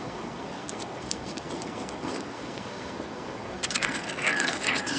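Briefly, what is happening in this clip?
Paper being worked by hand while a thermostat gasket is made from it: a few faint ticks.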